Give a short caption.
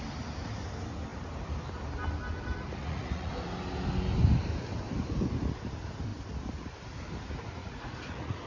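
Outdoor street noise.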